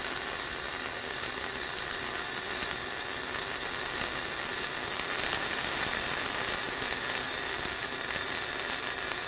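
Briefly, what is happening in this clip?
Flux-core wire-feed arc welding overhead on a beveled plate, the root pass: the arc burns steadily without a break, set hot at 25 volts with 300 wire feed speed to keep spatter down.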